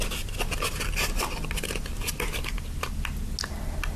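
Black cardstock being folded and pressed together by hand: soft paper rustles and crinkles with scattered small clicks, the sharpest a little past halfway through.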